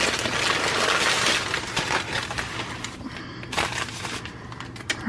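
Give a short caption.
Layers of white packing paper being unwrapped and crumpled by hand.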